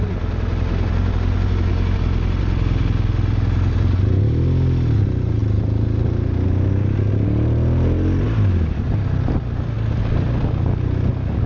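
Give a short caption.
BMW R1200RT boxer-twin engine on the move, its note rising and falling over and over as the bike accelerates and changes gear.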